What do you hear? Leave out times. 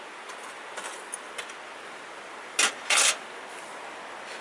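Small camp gear being handled on a table: a few light clicks.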